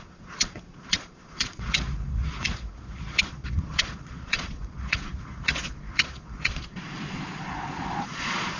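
Flint struck against a high-carbon steel striker, about a dozen sharp metallic strikes roughly two a second, throwing sparks onto char cloth to start a fire.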